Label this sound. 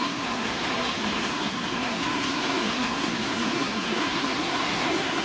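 pump motor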